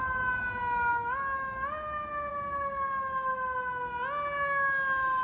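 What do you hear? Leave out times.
FDNY fire engine siren wailing: the tone slowly falls in pitch and is pushed sharply back up again and again, over the rumble of a heavy truck engine.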